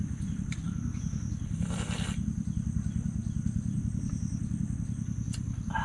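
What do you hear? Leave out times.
Forest ambience: insects chirring in a steady high-pitched drone over a low, steady rumble.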